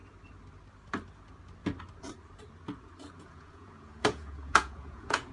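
Plastic casing parts of an OlMaster laptop cooler being pressed together by hand: scattered light clicks, then three sharp, louder snaps near the end as the last part snaps into place.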